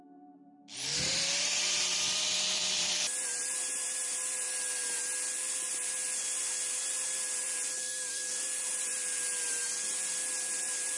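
Angle grinder with a polishing wheel starting up about half a second in, its whine rising as it winds up to speed, then running at a steady high whine.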